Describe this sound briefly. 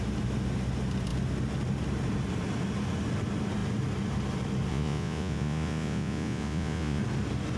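Steady engine drone and road noise inside a moving car's cabin on a highway.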